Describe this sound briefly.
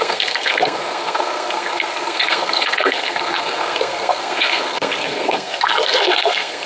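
Wooden canoe paddle dipping and pulling through calm lake water.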